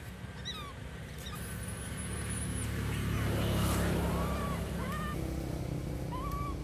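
Low engine-and-road rumble of a passing motor vehicle, swelling to its loudest about halfway through and then easing off. Short rising-and-falling chirp-like calls come every second or so, and a thin high whistle sounds twice.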